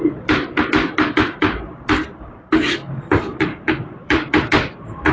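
Chalk writing on a blackboard: a quick, uneven run of short taps and scrapes as letters are written, with a brief pause about halfway through.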